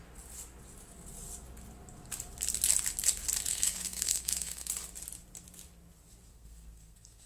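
Shiny foil booster-pack wrapper crinkling as the cards are worked out of the freshly torn-open pack, the rustling loudest a few seconds in and fading near the end.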